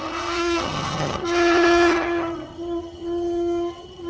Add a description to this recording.
no cricket ... just fridge inside and distant human voices outside ... exercising creaking with already tired wooden doors inside